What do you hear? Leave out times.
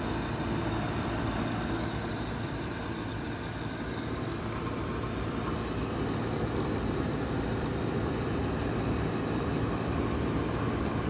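ICP Comfortmaker two-stage gas furnace running with its burners lit: a steady rushing hum with a low drone. Its two-stage gas valve is judged no good for stage two.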